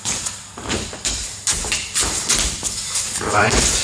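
Feet stepping in and shuffling on dojo training mats during a repeated shooting (penetration-step) drill, a run of short soft thuds and scuffs about every half second. A man's voice calls "Rein" near the end.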